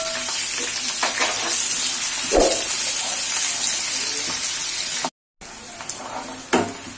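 Sliced onions sizzling in hot oil in a kadai as they are stirred with a spatula, frying toward golden beresta. A single sharp knock of the spatula on the pan comes a little under two and a half seconds in, and after a brief break near the end the sizzle is quieter.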